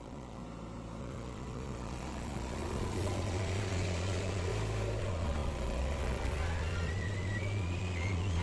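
JCB 3DX backhoe loader's diesel engine, heard from inside the cab, running and growing louder about two and a half seconds in as the backhoe controls are worked. A thin wavering squeal comes in near the end, and the sound cuts off suddenly just before the end.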